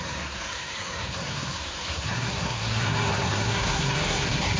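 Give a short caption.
Floodwater rushing loudly over a road causeway.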